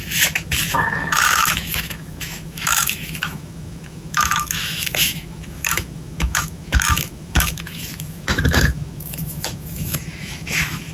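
Papercraft pieces being handled on a tabletop: a string of short, irregular rustles, scrapes and light taps of card and a plastic slide mount, with the loudest about three-quarters of the way through.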